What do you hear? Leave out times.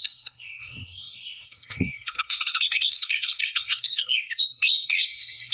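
Malaysian pied fantail singing: loud bouts of rapid, chattering chirps and whistled notes, four of them, with softer scattered chirps in between.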